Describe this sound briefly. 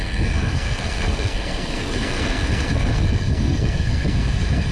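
Steady rush of wind on the microphone of a handlebar-view camera on a moving road bike.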